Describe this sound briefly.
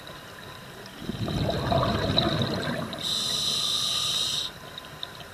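Scuba diver breathing through a regulator underwater.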